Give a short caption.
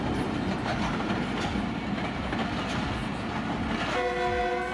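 Passenger train running past, loud and close, its wheels clattering over the rail joints.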